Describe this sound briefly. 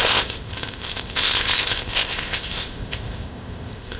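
Foil wrapper of a baseball card pack being torn open and crinkled.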